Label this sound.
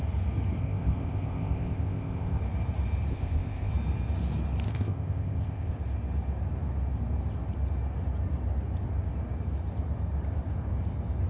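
freight train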